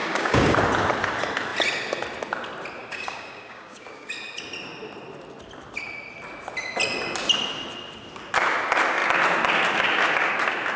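Table tennis rally: the celluloid ball clicking off bats and table, with short high squeaks of shoes on the court floor. About eight seconds in, a brief burst of applause.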